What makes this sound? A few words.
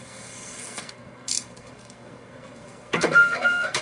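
vinyl cutter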